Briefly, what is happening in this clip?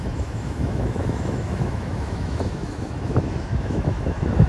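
A Union Pacific intermodal train's double-stack container well cars rolling past at close range: a steady low rumble with irregular sharp clacks from the wheels on the rails.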